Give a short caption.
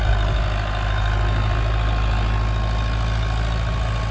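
Farmtrac 6055 tractor's diesel engine running steadily under load as it pulls a 16-disc (8x8) disc harrow through the soil.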